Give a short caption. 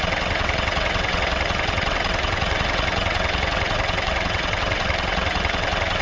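David Brown 996 tractor's four-cylinder diesel engine idling steadily, running again after sitting about ten years.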